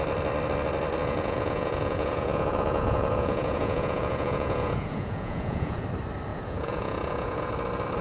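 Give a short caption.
Yamaha F1ZR's two-stroke single-cylinder engine running steadily under way.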